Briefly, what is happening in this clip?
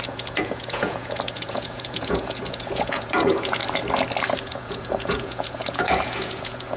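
A thick tomato-and-gravy chicken stew simmering in a pot and being stirred with a wooden spoon: irregular wet bubbling pops and sloshing over a steady low hum.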